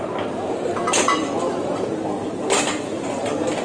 Leuven, Belgique - Prepairing the terraces
Waiters prepairing the bars terraces for a long sunny saturday afternoon, people discussing, a few sparrows in the trees.